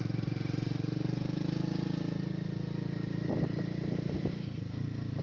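Motorcycle engine running steadily under the rider, an even pulsing drone, with a few short knocks about three and a half to four and a half seconds in.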